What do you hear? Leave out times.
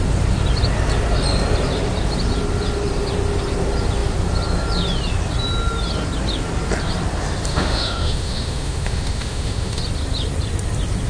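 Small birds chirping repeatedly, short falling chirps scattered throughout, over a steady low rumble.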